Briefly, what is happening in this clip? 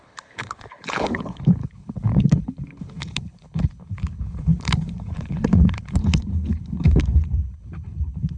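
Swimming-pool water heard through a phone's microphone held underwater: a muffled low rumbling and churning of water moving around the phone, with scattered clicks and knocks.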